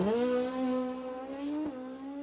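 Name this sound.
motorcycle engine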